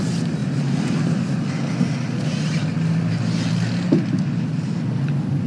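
Steady low rumble of city street traffic, a continuous hum with no clear breaks.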